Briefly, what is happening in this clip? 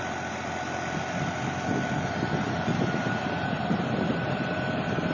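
New Holland 6010 tractor's diesel engine running steadily under load as it pulls a seven-tyne chisel plough through dry soil, with a steady high whine over the engine note.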